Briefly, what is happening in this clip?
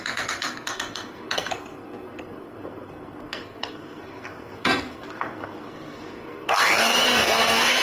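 A run of sharp clicks.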